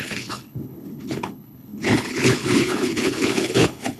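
Dry green floral foam crunching and crumbling as a block is pressed by hand into a plastic pumpkin: a short handling knock at the start, then steady scratchy crunching from about two seconds in. The foam has not been watered, so it crumbles dry.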